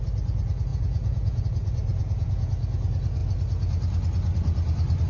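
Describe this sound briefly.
Big-block V8 of a 1979 Ford pickup idling with a steady low rumble.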